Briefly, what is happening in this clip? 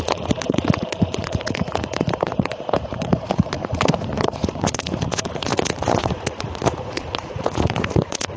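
Steady rain falling.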